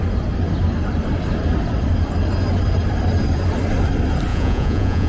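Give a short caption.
Diesel locomotive hauling a passenger train as it approaches, its low engine rumble growing steadily louder as it nears.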